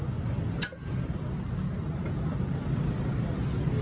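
Steady low mechanical rumble, with a sharp click and a brief dip in level about a second in.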